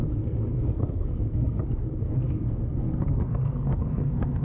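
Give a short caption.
Wind buffeting the microphone of an action camera on a moving mountain bike, with a steady low rumble of tyres on asphalt.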